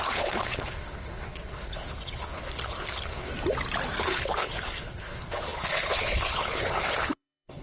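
Seawater sloshing and trickling through a metal colander of freshly caught sardines as it is dipped and rinsed in the shallows, in uneven swells with small splashes. About seven seconds in it cuts off, leaving only a faint steady hiss.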